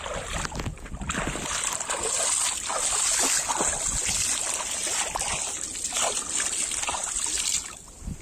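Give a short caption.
Pond water sloshing and splashing as a person wades knee-deep through it, in irregular swishes, with splashes as plastic bottle traps are set down on the water.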